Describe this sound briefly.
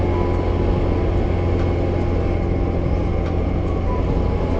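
Riding noise from a Honda Click 125i scooter cruising at around 50 km/h: steady wind rush and low rumble on the microphone, with the scooter's single-cylinder engine running.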